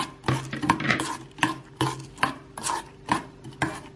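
A metal spoon stirring puffed rice into melted dark chocolate in a stainless-steel bowl, scraping through the mixture and knocking against the bowl's side about twice a second.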